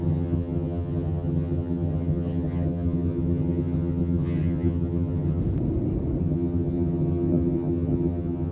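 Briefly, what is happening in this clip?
Jet airliner's engines at climb power, heard inside the cabin as a loud, steady, low roar.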